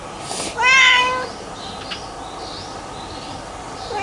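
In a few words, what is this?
cat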